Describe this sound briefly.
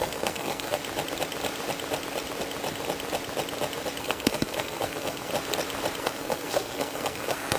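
Small homemade Stirling engine with a CD flywheel running steadily, its mechanism making a fast, even ticking.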